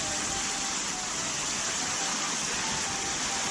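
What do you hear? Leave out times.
Loud, steady rush of a fast mountain creek cascading over boulders.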